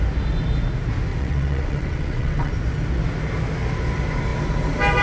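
Steady low rumble of passing traffic, with a vehicle horn tooting once, briefly, near the end.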